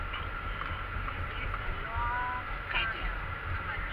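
Steady low rumble of a car's engine and tyres heard from inside the cabin while driving through a long road tunnel.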